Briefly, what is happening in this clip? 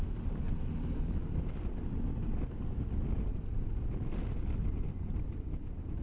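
Suzuki V-Strom DL650 XT's V-twin engine running under way, with wind rush on the onboard microphone. The engine note steps and glides up and down several times as the throttle and gears change.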